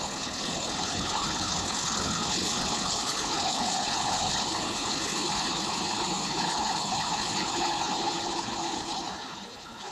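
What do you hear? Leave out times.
Massey Ferguson 385 diesel tractor engine working hard under load as it pushes sand with its front blade.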